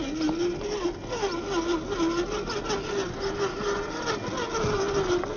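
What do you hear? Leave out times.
Electric drive motor and gearbox of a 1:10 RC scale crawler whining, its pitch wavering up and down as the throttle is worked at crawling speed, with stones crunching under the tyres.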